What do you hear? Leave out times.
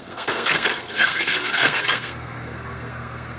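Metal kitchenware clinking and clattering.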